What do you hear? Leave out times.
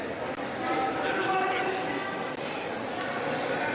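Several people talking at once, their voices indistinct in a large hall.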